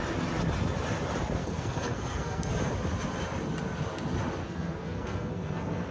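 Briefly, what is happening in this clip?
Jet aircraft engines heard passing over.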